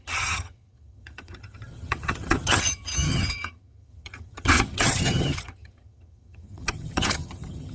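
Cordless power tool driving an E10 socket on a long extension in several short bursts, about a second each, backing out the bolts of a dual-clutch transmission's clutch fork assembly.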